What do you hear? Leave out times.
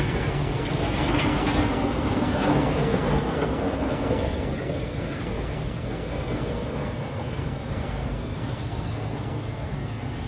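A yellow Lisbon funicular tram car rolls past close by on its street rails.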